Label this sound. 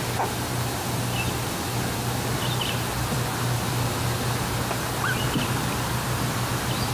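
ambience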